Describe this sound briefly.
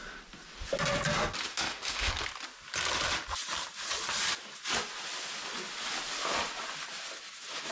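Rustling, crinkling and knocking of camping gear being handled and packed, in irregular bursts.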